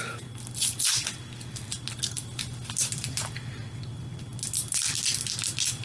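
Crinkly plastic wrapper of a hard-candy packet being torn open and handled: a few scattered crackles, then a dense run of crinkling and tearing about five seconds in.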